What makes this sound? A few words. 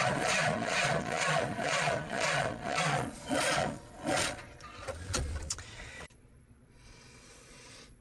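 tractor engine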